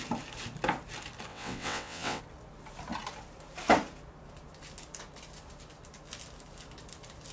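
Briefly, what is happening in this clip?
Trading-card pack wrappers being handled and torn open by hand.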